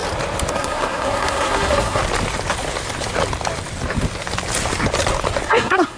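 Mountain bike riding over a concrete path and down steps: frame and drivetrain rattling with irregular clicks and knocks over a low rumble of tyre and wind noise. Near the end, a loud short pitched sound falls in pitch.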